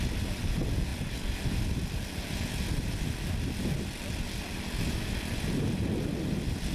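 Four four-stroke model aircraft engines of a radio-controlled B-17 running steadily together as the model taxis on grass.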